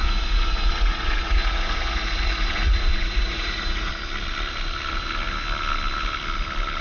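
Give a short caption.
Small unmanned model helicopter flying with a slung payload.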